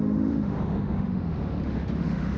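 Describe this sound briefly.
Motocross bike engine revving hard while being ridden.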